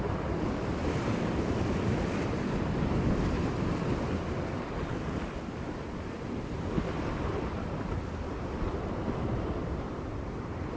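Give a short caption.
Sea surf washing and breaking against a rocky shore, with wind buffeting the microphone.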